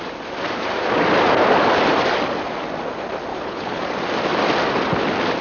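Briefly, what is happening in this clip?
Sea waves breaking on a shore.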